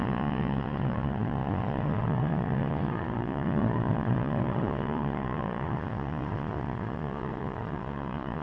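V8 engines of NASCAR Cup and Busch series stock cars running on the circuit, a steady dense drone that slowly fades over the last few seconds.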